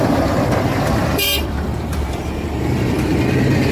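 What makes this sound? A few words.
pickup truck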